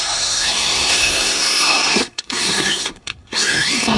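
Bosch cordless drill boring pilot holes in a metal awning bracket. The motor whines steadily, jumps up in pitch about half a second in, and stops after a little over two seconds. It gives one short burst, then spins up again near the end, where a rougher, louder sound joins the whine.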